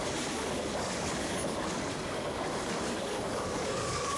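CSX freight train rolling past close by: boxcars going by with steady wheel-on-rail noise and clickety-clack. A thin, high squeal comes in near the end as the rear distributed-power locomotive comes alongside.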